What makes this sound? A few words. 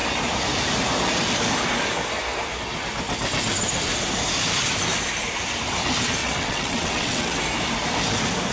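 train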